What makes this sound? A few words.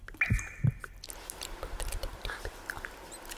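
bedding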